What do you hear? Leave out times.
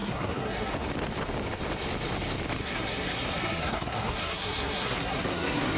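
A Sodi gasoline go-kart's engine running at speed through a lap, heard from the driver's seat, its pitch shifting a little through corners and straights, with wind noise on the microphone.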